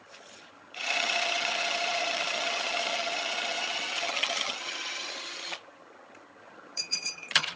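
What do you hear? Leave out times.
Carport frame being built.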